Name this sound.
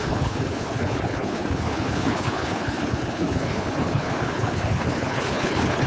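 ocean surf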